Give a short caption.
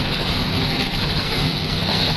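Diesel railcar running along the line: a steady engine drone with running noise from the wheels and rails, and some wind on the microphone.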